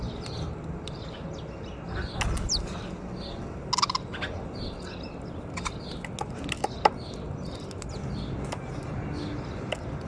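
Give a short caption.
Sparrows chirping at a feeding spot, with many sharp ticks of beaks pecking seed off the metal window sill, coming in quick runs.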